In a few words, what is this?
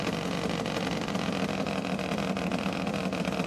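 motorcycle engine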